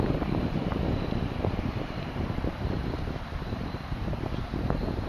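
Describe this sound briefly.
Wind blowing across the microphone: an uneven low rumble that swells and fades.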